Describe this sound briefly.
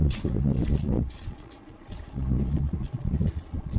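Handling noise from opening the sewing machine's plastic accessory tool box and rummaging in it: uneven low knocking and rubbing with a few sharp clicks.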